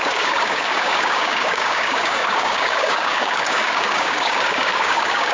種瓜坑溪, 成功里Puli Township - Stream
Stream
Zoom H2n MS+XY
Puli Township, Nantou County, Taiwan, 20 April 2016, ~15:00